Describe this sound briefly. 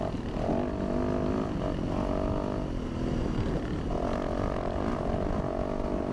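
Dirt bike engine running hard along a rough trail, its pitch rising and falling again and again with throttle and gear changes.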